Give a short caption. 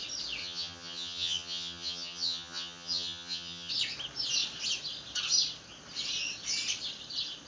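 A flock of small songbirds chirping and twittering in a dense, continuous chatter of short, high calls.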